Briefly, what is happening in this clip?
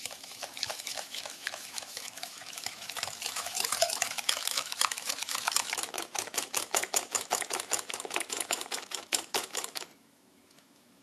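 Stainless wire balloon whisk beating eggs and sugar in a glass bowl: fast, rapid clinking of the wires against the glass in two long bouts. Between them, after a short pause, come two sharp knocks.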